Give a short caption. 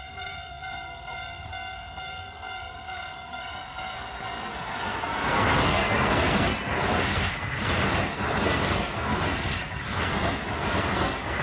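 Level-crossing warning alarm ringing steadily.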